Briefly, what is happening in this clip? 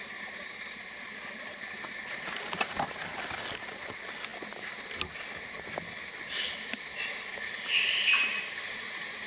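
Steady high hiss of tropical forest insects.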